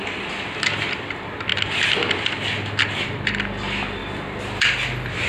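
Remote-controlled Lego Technic model lorry driving and steering under its Power Functions motors: scattered small plastic clicks and ticks, with a faint low motor hum in the second half and one sharper click near the end.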